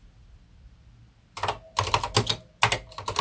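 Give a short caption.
Keys being typed on a NASCOM 1 computer's keyboard to enter a monitor command. There is one keystroke.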